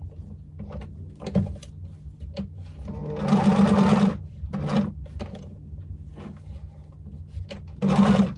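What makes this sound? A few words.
sewing machine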